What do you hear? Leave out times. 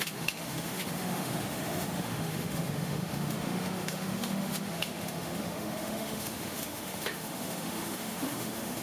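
Pad Thai noodles and egg sizzling in oil on a large flat pan, with metal spatulas scraping and tapping against the pan surface several times as the noodles are turned and folded.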